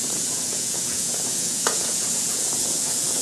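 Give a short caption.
Wire whisk stirring thin gram-flour batter in a steel bowl.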